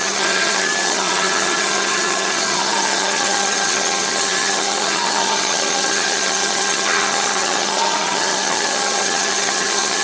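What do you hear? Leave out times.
Hwacheon M2-5AX five-axis CNC machining center milling a semi-finishing pass with a ball-nose end mill: a steady spindle whine with cutting noise.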